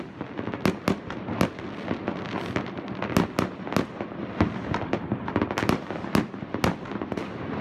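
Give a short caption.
Fireworks rockets bursting in the sky.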